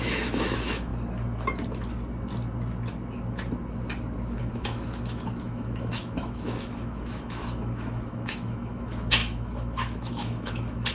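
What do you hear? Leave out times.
Close-miked eating: chewing of fried spring rolls and Bicol Express, with a fork clinking and scraping against a ceramic bowl.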